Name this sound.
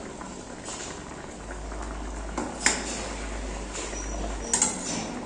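dishes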